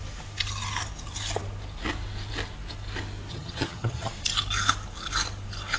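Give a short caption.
Soft freezer frost crunching in irregular bursts, crisp and crackly, as it is scraped or bitten, over a steady low hum.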